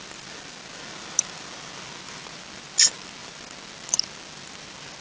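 Computer mouse clicking, four sharp clicks in all, the last two a quick double click near the end, over faint room hiss.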